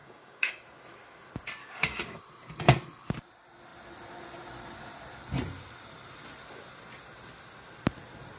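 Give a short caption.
Steel idli cups and the aluminium steamer lid being handled: a run of metal clinks and knocks.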